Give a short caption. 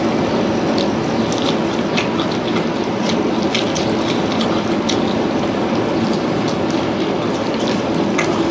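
Close-miked eating: chewing and wet mouth smacks as chicken leg meat and curry-soaked rice are eaten by hand, with soft squishy sounds of fingers pulling the meat apart. Many short, sharp smacks are scattered through it over a steady background noise.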